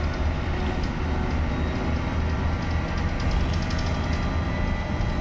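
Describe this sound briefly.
Cabin noise of a moving 1994 Mercedes-Benz O405GN articulated bus: the OM 447h six-cylinder diesel running with a steady low drone, and fittings rattling.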